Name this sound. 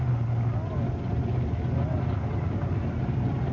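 engine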